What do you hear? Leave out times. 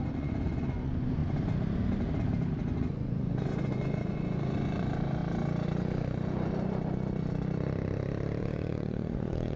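Yamaha RX-King two-stroke single-cylinder engine running while riding in slow, dense traffic, its revs rising and falling repeatedly as the throttle is opened and closed.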